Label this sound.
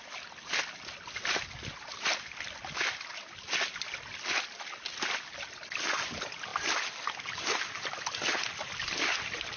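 water splashing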